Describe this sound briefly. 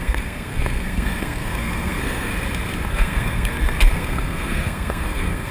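Street traffic passing, cars going by over a steady low rumble of wind on the microphone, with a few short clicks, the sharpest of them late on.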